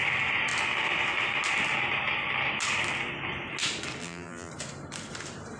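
Throw-down bang snaps cracking on a tiled floor: sharp snaps about once a second, the loudest about three and a half seconds in, then several smaller ones in quicker succession. A steady background hiss fades out about three and a half seconds in.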